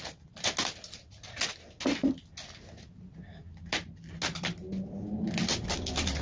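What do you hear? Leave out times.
Toy packaging being torn and crinkled open by hand.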